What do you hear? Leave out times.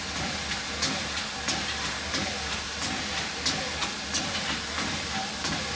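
Walking pad treadmill running under a person walking: a steady whir and hiss from the motor and belt, with regular footfalls landing on the belt at a walking pace.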